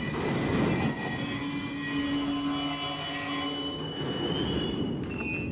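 Freight cars rolling past at close range: the rumble and clatter of the trucks on the rail, with wheels squealing in several steady high-pitched tones. A sudden break shortly before the end.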